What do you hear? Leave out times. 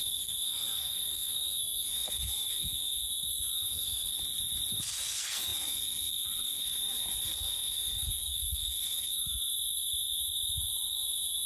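Forest ambience.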